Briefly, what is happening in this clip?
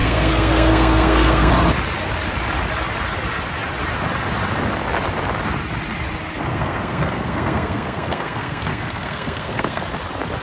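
Farm tractors' diesel engines running as a line of tractors drives past. The sound changes abruptly a couple of times.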